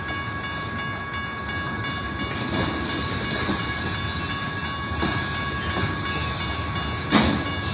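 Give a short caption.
Freight train cars rolling past close by, wheels clattering over the rails, with a few sharp metallic clanks.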